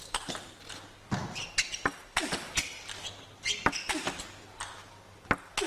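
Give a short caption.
Table tennis rally.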